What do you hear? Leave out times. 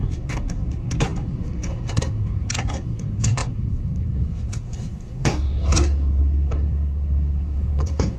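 Metal hand tools clinking and clicking against the scooter's CVT pulley nuts and a steel C-clamp as the nuts are tightened.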